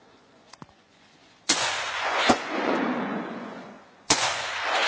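Hunting gun shots fired down a mountainside at wild boar. A shot goes off about one and a half seconds in and another near the end, each followed by a long echo rolling back off the slopes, with a sharp crack between them.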